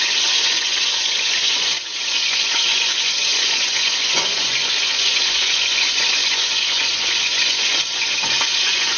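Flour-dredged chicken pieces sizzling steadily as they flash-fry in hot lard in a stainless steel pot. A few faint clicks come through the sizzle.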